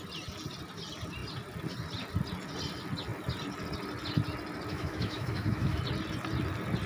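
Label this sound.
wind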